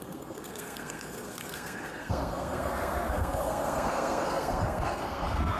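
Handheld butane gas torch flame hissing steadily as it sears the scales on fish steaks; about two seconds in it suddenly gets louder, with an uneven low rumble underneath.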